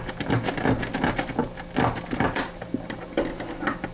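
Small thumb-wheel combination lock's code wheel being turned by a fingertip, clicking irregularly through its detents, with one sharper click near the end. A thin decoder blade presses against the internal wheel as it turns, feeling for the flat spot that gives away the digit.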